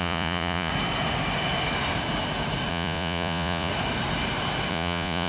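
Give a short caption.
Blue Angels F/A-18 Hornet jet engines running on the ramp: a loud, steady roar with a high whine.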